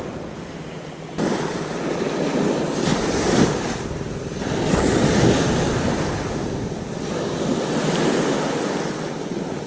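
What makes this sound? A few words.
ocean waves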